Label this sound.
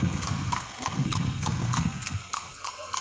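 horse hooves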